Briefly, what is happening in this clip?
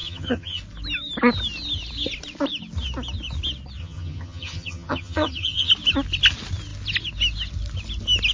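Young chickens giving many short, high, contented chirps and trills as they forage, with occasional sharp taps of pecking on the ground.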